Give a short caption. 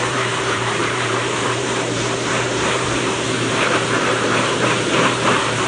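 Hose-type dog grooming dryer running steadily, blowing air onto a wet dog's coat: a rush of air over a steady motor hum, the air noise swelling and easing as the nozzle moves.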